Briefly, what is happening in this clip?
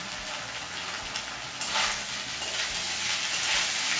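Potato filling frying in a metal kadai.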